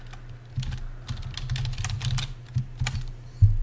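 Typing on a computer keyboard: a run of irregular key clicks, with one heavier keystroke thump near the end, over a steady low hum.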